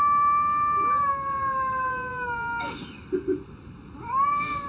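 A cat yowling: one long drawn-out yowl that sinks slowly in pitch and stops about three seconds in, then a shorter rising yowl near the end. A sharp click comes just before the end.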